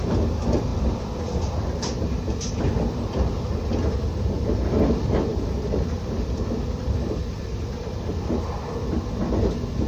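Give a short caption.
Regional passenger train running at speed, heard from inside the carriage: a steady low rumble of wheels on the track.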